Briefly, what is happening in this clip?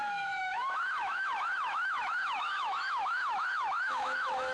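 Police car sirens. A slow wail rises and falls.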